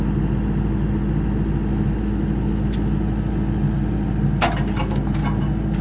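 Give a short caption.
An engine idling steadily throughout.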